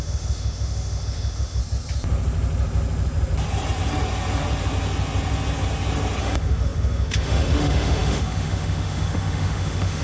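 A vehicle engine running steadily at idle, a low rumble, with the sound changing abruptly a few times.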